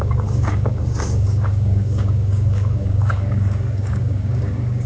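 A person chewing a mouthful of food with the mouth closed: irregular wet smacks and clicks, over a steady low hum.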